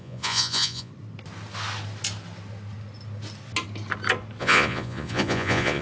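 Belongings being handled and set down: plastic pouch and bag rustling with light clinks and knocks of small items, over a steady low hum.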